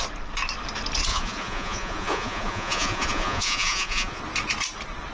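Scattered light metal clinks and scrapes as a small alcohol burner and a metal ring are picked up and handled on a metal stove board.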